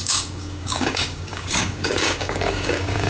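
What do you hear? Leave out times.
Crunchy Flamin' Hot Cheetos being bitten and chewed close to the microphone: a series of sharp, irregular crisp crunches.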